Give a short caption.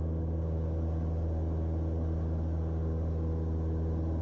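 Single-engine light aircraft's piston engine and propeller droning steadily inside the cockpit as the plane climbs out after takeoff.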